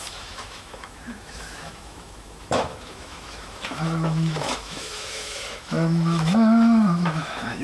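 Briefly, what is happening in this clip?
Metal bar clamps being handled and fitted to a glued-up wooden bass body: repeated metallic clinks and clanks of the steel bars and jaws.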